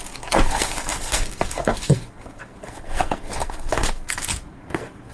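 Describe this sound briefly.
Plastic shrink-wrap on a trading-card box crinkling and tearing as it is slit with a box cutter and pulled off.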